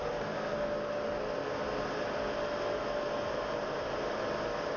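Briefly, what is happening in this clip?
Electric spice mill running loudly, grinding spice into powder.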